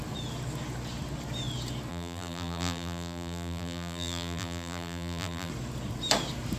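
Steady low hum of an idling boat engine, with a few short, falling high-pitched bird chirps and a sharp knock about five and a half seconds in.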